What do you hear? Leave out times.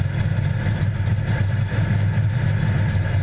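Big 850 hp drag-racing engine of a 1968 Pontiac Firebird idling loudly, heard from inside the stripped, caged cabin.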